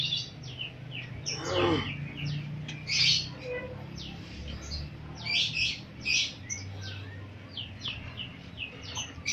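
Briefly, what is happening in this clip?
Many caged lovebirds chirping, short high calls overlapping in an irregular chatter.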